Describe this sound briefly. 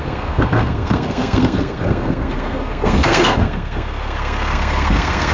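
Garbage truck engine running steadily, with several clanks and knocks and short hisses of air.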